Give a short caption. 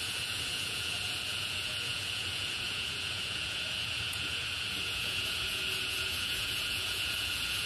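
A chorus of insects keeps up a steady, high-pitched shrill drone that neither rises nor falls.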